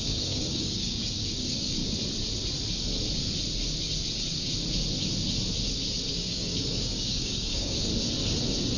范姜祖堂, Xinwu Dist., Taoyuan City - Walking in the old house
Walking in the old house, traffic sound, Cicada cry, The plane flew through
Xinwu District, Taoyuan City, Taiwan, 26 July 2017